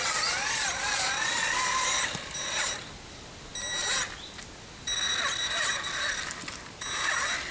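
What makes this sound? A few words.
RC truck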